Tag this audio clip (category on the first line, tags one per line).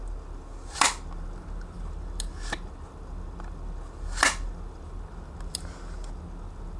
Sound effects > Objects / House appliances
Blue-brand
Blue-Snowball
close
lantern
lift
light
luminar
open
outdoor